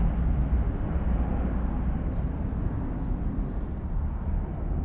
Universidade Lusofona De Humanidades E Tecnologias - Cofac - Cooperati, Campo Grande 376, 1700 Lisbo - Lusófona University Campus, Lisbon
Lisbon, Portugal, 17 May 2012